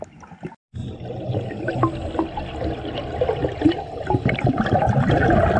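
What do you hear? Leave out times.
Scuba divers breathing through regulators underwater.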